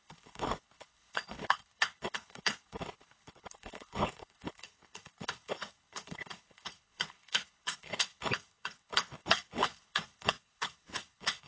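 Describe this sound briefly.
Gransfors Bruk Large Swedish Carving axe hewing a split cherry spoon blank on a chopping block.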